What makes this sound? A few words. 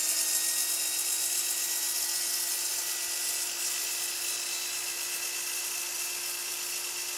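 miter saw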